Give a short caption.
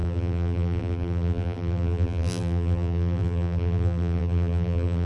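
Gillig Advantage low-floor city bus under way, heard from inside the passenger cabin: a steady low engine drone with road rumble.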